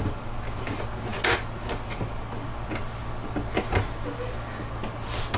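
Metal concealed cabinet hinges clicking and tapping as a cabinet door is fitted and adjusted, with one sharp, loud click about a second in.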